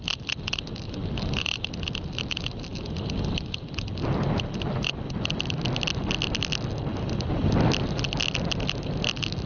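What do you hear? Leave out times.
Road bike descending at speed on rough tarmac: wind noise buffeting the camera microphone over the steady rumble of the tyres on the road, with frequent irregular rattling clicks as the bike goes over bumps.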